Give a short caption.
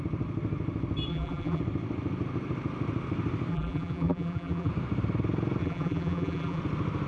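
Motorcycle engine running under way while riding, its note dipping and picking up again a few times.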